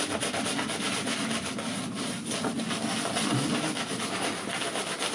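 Semogue 830 boar-bristle shaving brush scrubbing shaving cream into a lather on a few days' stubble, a continuous run of quick rubbing strokes.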